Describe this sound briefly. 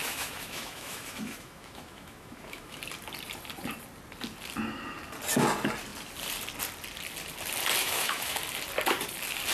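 Plastic-gloved hands handling and opening a plastic pack of pickled side dish: crinkling plastic with scattered sharp clicks and knocks.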